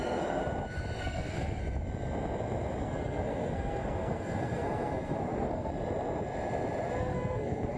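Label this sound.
zipline trolley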